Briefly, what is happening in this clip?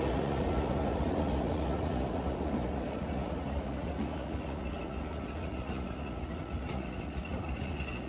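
BR Class 33 diesel-electric locomotive's Sulzer eight-cylinder engine running under power as it hauls a train of coaches away.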